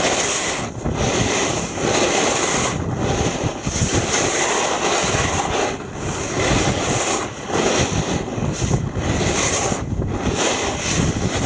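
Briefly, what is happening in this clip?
Loud rushing wind noise on the camera's microphone, mixed with the scrape of a snowboard or skis on man-made snow during a downhill run, and the roar of a snowmaking fan gun spraying snow. The noise dips briefly and irregularly.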